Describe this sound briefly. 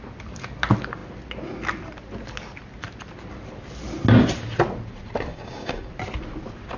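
Paper and cardstock being handled by hand on a craft mat: faint rustles and light taps as a glued sheet of designer paper is laid on the card and smoothed down.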